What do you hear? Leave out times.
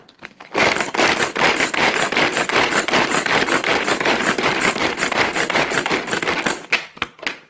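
Pigeon pull-cord vegetable chopper being pulled over and over.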